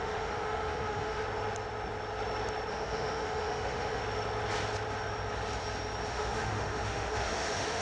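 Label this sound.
train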